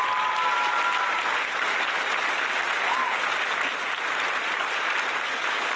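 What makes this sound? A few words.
crowd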